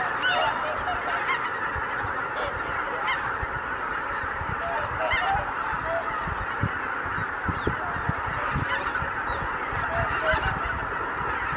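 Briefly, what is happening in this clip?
A large flock of greater white-fronted geese calling in flight, many overlapping honking calls forming a dense, continuous chorus as the flock takes off and flies out together. Scattered low thumps run through it.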